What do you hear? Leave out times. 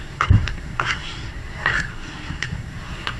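Plastic spoon and fork clicking and scraping against cardboard food boxes while eating.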